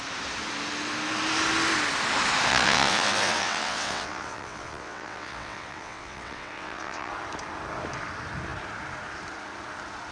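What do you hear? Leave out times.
A car passing by on the street.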